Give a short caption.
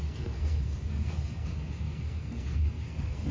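Steady low rumble inside a Kawasaki R62 subway car rolling slowly into the station.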